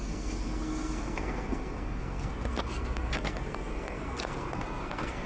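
Passengers' footsteps and shuffling as a crowd steps off a city bus onto the pavement, with scattered sharp clicks over a steady low rumble.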